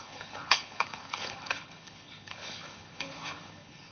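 Handling noise from an analog multimeter being picked up and moved over a metal power-supply case: a few sharp plastic-and-metal clicks and knocks in the first two seconds, the loudest about 0.5 s in, then quieter light rustling.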